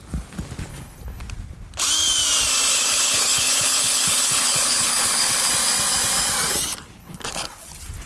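Powered ice auger drilling a hole through the ice: a steady motor whine that starts abruptly, dips slightly in pitch as the auger bites, then holds steady for about five seconds and cuts off.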